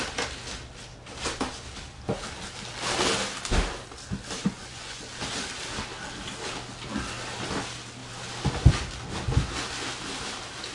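Plastic bag rustling and crinkling as it is pulled off a cardboard turntable box, with a few dull knocks of the box being handled, the loudest late on.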